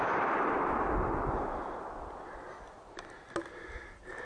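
The echo of a shotgun blast rolling through the forest and fading away over about three seconds. About three seconds in come two sharp clicks, the second one loud.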